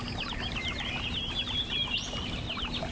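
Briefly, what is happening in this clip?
Several small songbirds chirping and trilling rapidly, their calls overlapping without pause, over a steady rush of waterfall noise and a faint low hum. It is a birdsong therapy track played to coax caged songbirds that have gone quiet into singing again.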